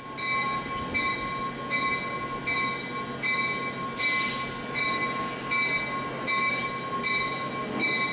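A train's bell ringing steadily, a little more than one strike a second, over the low rumble of the train pulling into the station.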